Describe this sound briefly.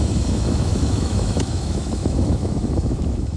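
Road traffic passing.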